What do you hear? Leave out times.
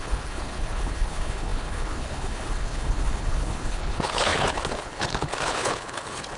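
Packaged food and bottles being handled in a plastic tool-case drawer, making a series of knocks and clicks.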